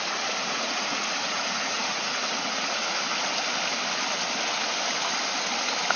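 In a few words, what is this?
stream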